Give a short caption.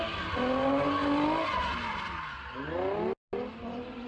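A car drifting. Its engine revs climb again and again in quick sweeps while the tyres squeal and skid through the slide.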